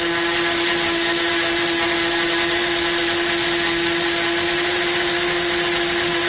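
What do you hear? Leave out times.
Xuas MR 270 flying model's electric motor and propellers running at a steady cruise. It is heard loud and close through the small onboard camera, as one steady pitched whine that dips and recovers slightly a few times as the throttle changes.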